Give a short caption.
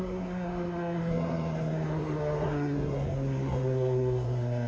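Kawasaki Z1000 inline-four with an Akrapovic megaphone full-system exhaust, heard while riding.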